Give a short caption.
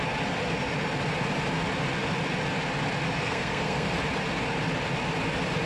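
Jet aircraft engine noise at a steady level, with no rise or fall, and a faint steady whine within it.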